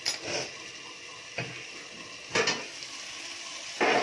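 A handful of sharp clinks and knocks of kitchen utensils and dishes being handled, the loudest near the end. Under them runs a faint steady sizzle of masala frying in a kadai.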